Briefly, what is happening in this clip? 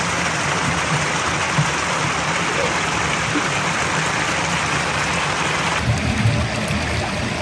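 Water running steadily through a miniature hydroelectric dam.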